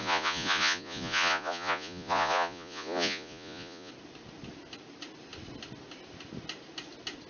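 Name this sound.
plastic packaging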